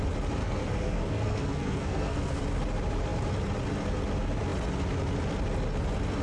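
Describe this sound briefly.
Engine of an all-terrain vehicle running steadily under way, a loud, even low drone that hardly changes.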